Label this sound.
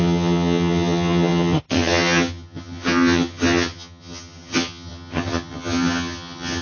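packaging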